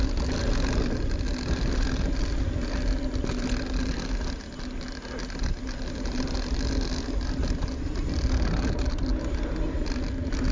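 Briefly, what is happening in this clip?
Mountain bike riding down a dirt trail: wind rumbling on the microphone over tyre and trail noise, with a steady buzzing tone throughout and an occasional rattle or knock.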